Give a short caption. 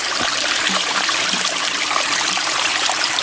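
A small spring trickling and splashing over rocks and into a plastic water bottle held under the flow to fill it. The splashing grows a little louder.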